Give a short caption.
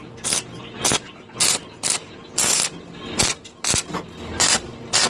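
Arc welding on thin steel grill bars in short repeated arcs.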